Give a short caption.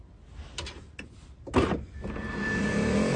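A few light clicks.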